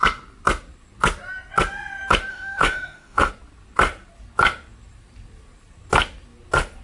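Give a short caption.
Machete chopping nipa palm fruit segments on a wooden chopping block.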